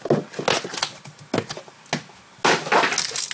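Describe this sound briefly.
Plastic wrapping being torn and crinkled as a small trading card box is opened. A few separate crackles and knocks come first.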